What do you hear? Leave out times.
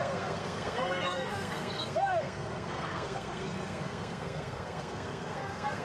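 Road traffic with people's voices and shouting: a vehicle engine running close by.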